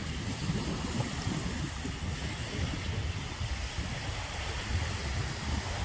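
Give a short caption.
Small waves washing onto a sandy beach, with wind buffeting the microphone in a steady low rumble.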